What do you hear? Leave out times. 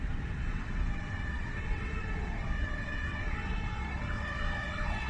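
Emergency-vehicle sirens over a steady background rumble.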